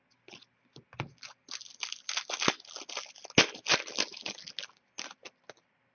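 Hockey trading cards being flipped and slid off a stack in the hand, a run of quick dry card rustles and snaps. They are busiest between about one and a half and four and a half seconds in.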